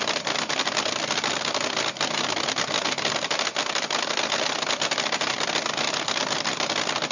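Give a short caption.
Supercharged nitro-burning engine of a vintage AA/FA fuel altered drag car running at idle in a cackle: a loud, steady crackling run with no revs.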